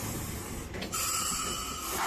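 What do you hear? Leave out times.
A 1953 Bagnall narrow-gauge steam locomotive letting off two loud spells of hissing steam.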